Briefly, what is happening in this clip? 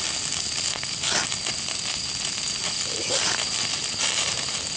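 Thick beef steak sizzling over charcoal on a small tabletop grill, with frequent sharp crackles as fat flares in the coals.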